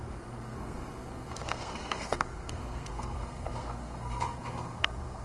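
Chihuahua mother licking her newborn puppy: irregular wet clicks and smacks, a cluster about two seconds in and more between four and six seconds, over a steady low hum.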